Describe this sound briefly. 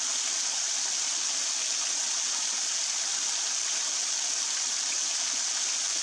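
Small waterfall pouring off a rock ledge, its water splashing steadily onto wet ground and a shallow pool in a constant bright hiss.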